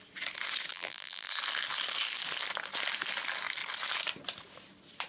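Foil-lined wrapper of a 2019 Topps Heritage baseball card pack crinkling and tearing as it is pulled open by hand, a dense crackle lasting about four seconds, then a few faint ticks.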